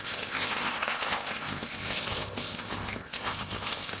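Aluminium foil crinkling and crackling as it is folded and crimped shut into a packet by hand, with a brief pause about three seconds in.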